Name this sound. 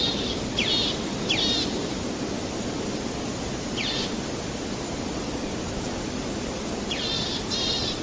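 bird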